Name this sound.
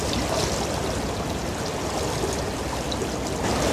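bow wave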